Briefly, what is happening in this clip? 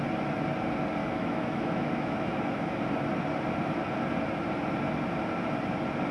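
A steady machine drone with several held tones in it, unchanging throughout.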